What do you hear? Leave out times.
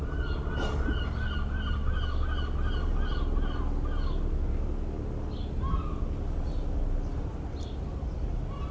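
Gulls calling: scattered yelps.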